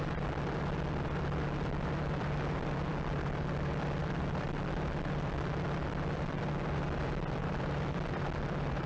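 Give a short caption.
1930 Ford Model A's four-cylinder flathead engine running at steady highway cruise, heard from inside the car as a steady low drone under road and wind noise. The engine is running on its newly installed FSI distributor.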